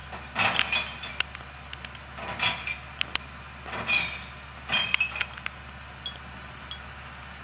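Recyclables clattering and clinking as a curbside recycling bin is shaken out into the side-loading hopper of a Labrie Top Select recycling truck, in about four bursts with sharp clinks between them, over the truck's idling engine. The clatter thins to a few scattered ticks near the end.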